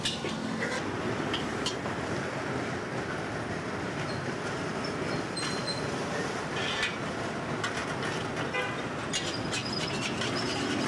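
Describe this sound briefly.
Metal ladle scraping and clanking against a steel wok as noodles are stir-fried, repeated sharp clinks over a steady hum of street traffic.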